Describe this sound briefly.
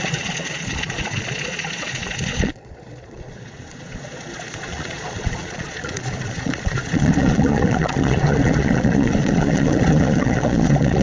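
Underwater camera sound of a scuba dive.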